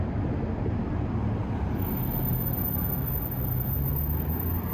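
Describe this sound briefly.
Steady city street traffic noise, with a car passing close by.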